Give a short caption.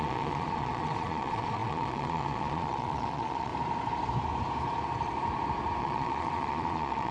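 Fire engine idling in an open station bay, its engine running steadily, with a constant high-pitched tone sounding over it throughout.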